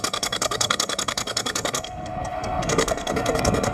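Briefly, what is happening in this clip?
Metal lathe turning the corners off a square-edged bronze block: a loud, fast, evenly repeating clatter with a high ring as the tool meets the corners in an interrupted cut.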